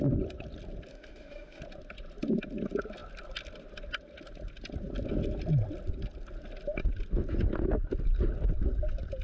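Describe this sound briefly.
Water sloshing and gurgling around an underwater camera, heard from below the surface.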